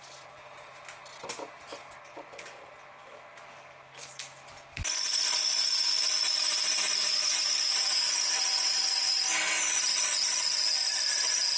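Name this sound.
bandsaw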